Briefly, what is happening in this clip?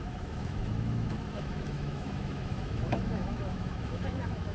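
Van-mounted BraunAbility wheelchair lift lowering its platform to the ground, with a steady low mechanical hum.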